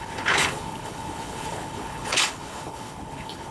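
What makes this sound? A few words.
newspaper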